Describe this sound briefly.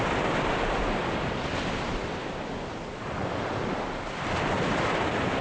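Ocean surf: waves breaking and washing up a sandy beach.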